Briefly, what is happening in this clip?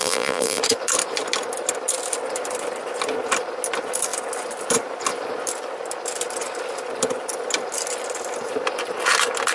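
Unpacking a flat-packed office chair: cardboard, paper and plastic wrapping rustling, crinkling and tearing, with light clicks and clatter as plastic parts and hardware are handled.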